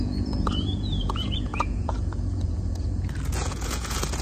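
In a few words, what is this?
bird, plastic packet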